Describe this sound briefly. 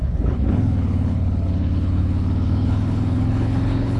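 2021 Harley-Davidson Road Glide's Milwaukee-Eight 107 V-twin running under way.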